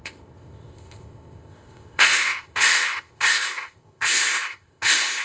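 Battery-powered 6-inch mini chainsaw run in five short trigger bursts, each a half-second rattling whir of the chain that fades as it coasts down. Before them comes a single click of the safety lock, under half a second in.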